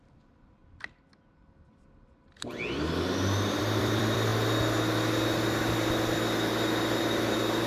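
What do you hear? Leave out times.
Scattered clicks and knocks of an extension cord being plugged into an outlet and connected to the mower.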